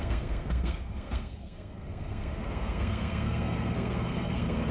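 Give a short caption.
Cabin noise of a MAN NG313 articulated city bus running, its MAN D2866 diesel and Voith D864.3E four-speed automatic heard from inside the passenger saloon.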